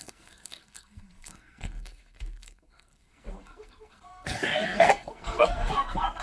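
Two men chewing crunchy hard taco shells with small scattered crunches. About four seconds in this gives way to loud coughing.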